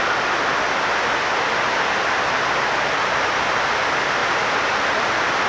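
Steady rush of falling water from the 9/11 Memorial reflecting-pool waterfalls.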